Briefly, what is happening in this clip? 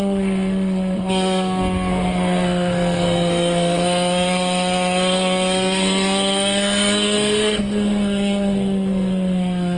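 Race car engine heard from inside the cockpit, running steadily at high revs.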